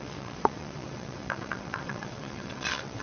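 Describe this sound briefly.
Hands handling 3D-printed plastic taillight parts: a few light clicks and taps as a separator is fitted into the housing.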